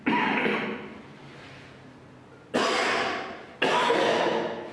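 A person coughing three times: one loud cough just after the start, then two more about a second apart near the end.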